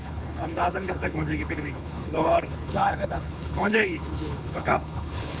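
Several people's voices, including a drawn-out call that rises and falls about three and a half seconds in. Underneath is a steady low hum from the engine of the standing train.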